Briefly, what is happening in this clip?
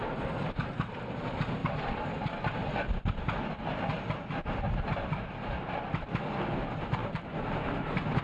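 1913 J. I. Case 30-60 tractor's engine running, a steady string of closely spaced exhaust beats.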